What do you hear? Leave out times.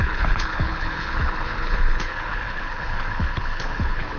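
Wind rushing over the action camera's microphone on a moving scooter, with irregular low buffeting thumps over a steady road hiss.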